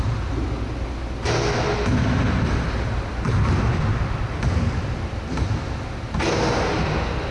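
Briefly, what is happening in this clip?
A basketball being dribbled on a court, bounce after bounce, in runs with short breaks between them.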